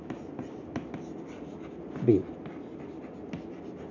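Chalk writing on a chalkboard: faint scratching with small taps as the letters are drawn.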